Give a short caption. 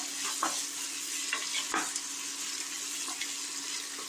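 Sliced onions frying in ghee and oil in a pressure cooker pot, a steady sizzle, while a spatula stirs them and knocks and scrapes against the pot at irregular moments.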